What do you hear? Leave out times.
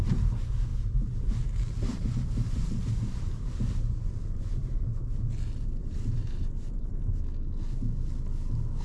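Steady low rumble of the Volkswagen Passat's 1.8 TSI turbocharged four-cylinder engine and the car around it, heard from inside the car, with some wind noise on the microphone.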